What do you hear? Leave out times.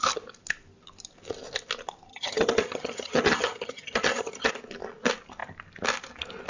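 Close-miked biting and chewing of apricot tanghulu: the hard sugar-candy shell cracks and crunches between the teeth in repeated clusters of sharp crackles, with chewing of the fruit in between.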